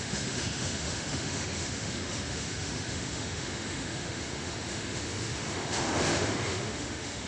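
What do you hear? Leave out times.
Freight train of loaded open-top gondola wagons rolling past close by: a steady rumble and clatter of steel wheels over the rail joints.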